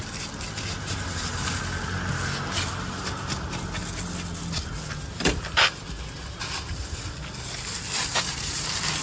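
A steady low engine hum runs under crinkling plastic bags and gloves, with a few sharp clicks as watermelon slices are handled and bagged, two of them close together about five seconds in.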